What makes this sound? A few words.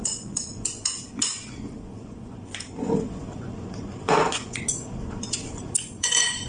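chopsticks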